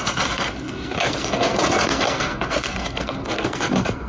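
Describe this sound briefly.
A paper takeout bag rustling and a cardboard burger box being handled and opened: scattered crinkles, scrapes and light clicks.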